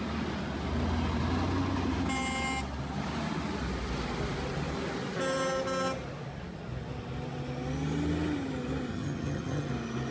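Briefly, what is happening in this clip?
Heavy trucks pulling away in slow traffic, their engines rising and falling in pitch as they accelerate and shift.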